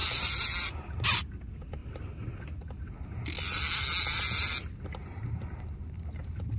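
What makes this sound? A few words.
fishing reel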